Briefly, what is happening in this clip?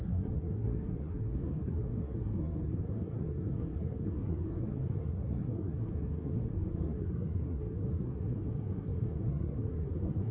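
Cabin noise of a JetBlue Airbus A321 in flight: a steady low drone of the jet engines and rushing air, heard from inside the passenger cabin.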